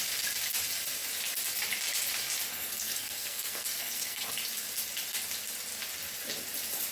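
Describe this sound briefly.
Chopped shallots frying in hot oil with mustard seeds in a small pan for a tempering: a dense sizzle full of small crackles that slowly softens as the onions cook.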